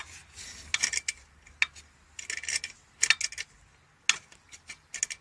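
Scattered metallic clicks and clinks of a socket and wrench being worked onto the bolts of a truck's fan clutch pulley, over a low hum that fades out about halfway through.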